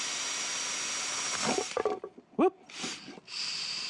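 Cordless drill with a twist bit boring through the epoxy-coated face of a small wooden clock box, running steadily with a high whine for about two seconds, then stopping.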